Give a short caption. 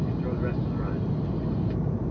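Steady cabin drone of a Boeing 757-200 in cruise, from engine and airflow noise.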